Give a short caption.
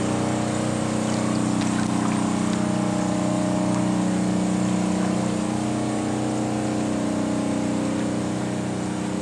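Pump motor running steadily, a constant mechanical drone whose pitch wavers slowly, typical of pumping out floodwater.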